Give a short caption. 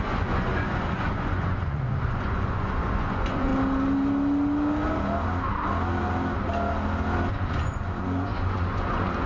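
BMW M3 E92 GT4's V8 engine heard from inside the cabin, its pitch climbing and dropping repeatedly as it revs and shifts while the car slides on cold tyres, with tyre squeal.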